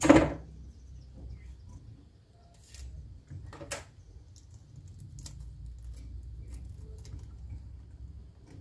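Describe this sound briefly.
Hands handling a roll of orange insulating tape.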